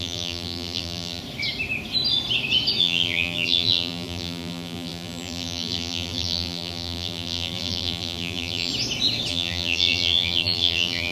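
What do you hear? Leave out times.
Songbirds singing.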